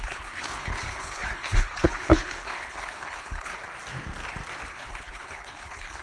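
Audience applauding steadily, with a few louder thumps about one and a half seconds in.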